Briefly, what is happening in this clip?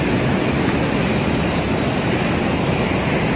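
Steady, even rushing noise outdoors, with a few faint short bird chirps over it.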